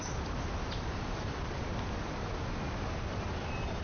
Forêt Roche Merveilleuse, Réunion - 20181120 11h34 lg78rvsa20 ambiance sonore Forêt Matarum CILAOS
INDEX
00:00:00 11h34 à lg78rvsa2084
00:15:12 z'oiseaux verts
00:17:35 passage touristes et plus de oiseaux blancs et verts.
00:18:26 début bruit hélicocoptère de type B4 fin 00:20:00
arrêt relatif des oiseaux.
00:22:12 merle et oiseaux-verts
00:22:58 hélicoptère de type écureuil
00:24:25 fin hélico
arrêt relatif des oiseaux.
00:27:40 reprise oiseaux
00:28:40 peu d'oiseaux
00:31:30 touristes, peu d'oiseaux
20 November, 11:34